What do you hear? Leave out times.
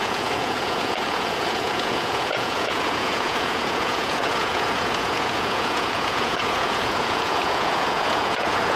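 Kitchen knife slicing raw beef on a wooden cutting board, its blade clicking against the board now and then, along with sharp clicks as the meat strips are handled and gathered into a wooden plate. A steady rushing background noise runs underneath.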